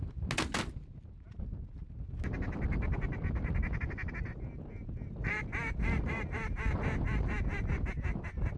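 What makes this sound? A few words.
goose calls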